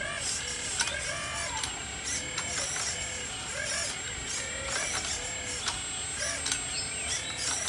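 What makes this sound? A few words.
bird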